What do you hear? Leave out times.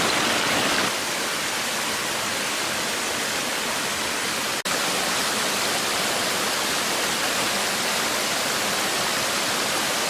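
Rushing water of a rocky mountain stream, a steady even noise.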